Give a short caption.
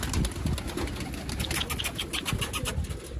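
A flock of domestic high-flying pigeons in a loft: quick runs of wing flaps as birds take off and land, with low cooing.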